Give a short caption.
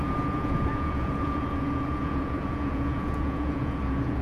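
Interior running noise of a JR Shikoku 8000 series limited-express electric train: a steady rumble of wheels on rail, with a faint whine slowly falling in pitch.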